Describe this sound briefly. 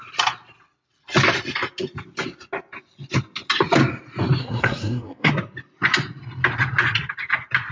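Hands unplugging and routing a USB cable and wiring harness behind a vehicle dashboard: an irregular run of plastic clicks, rattles and wire rustling.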